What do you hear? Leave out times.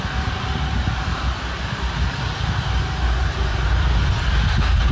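Airbus A330-343 jet airliner with its Rolls-Royce Trent 700 engines running as it rolls along the runway, a steady jet rumble and hiss.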